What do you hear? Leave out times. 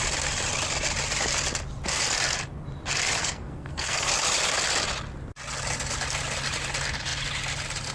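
Battery-powered RC rock crawler driving over gritty asphalt: electric motor and gearbox whirring with the tyres grinding on the grit.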